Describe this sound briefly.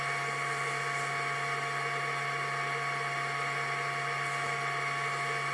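Steady electrical hum with hiss and a few constant higher tones, the line noise picked up by a sewer inspection camera's recording system.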